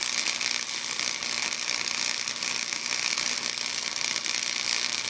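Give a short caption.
A 90-amp flux-core wire welder's arc crackles and hisses steadily as a bead is run along a steel T-joint at close to maximum current.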